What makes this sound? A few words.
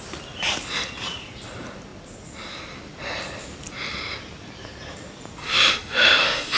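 breathing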